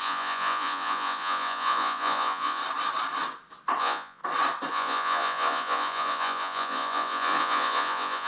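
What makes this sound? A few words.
power sander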